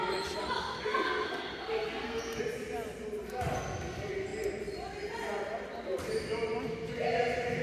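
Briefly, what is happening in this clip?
Basketballs bouncing on a hardwood gym floor during a youth game, with players and spectators calling out over it, all echoing in a large hall.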